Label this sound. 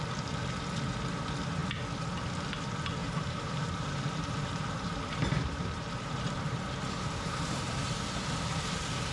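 frying pot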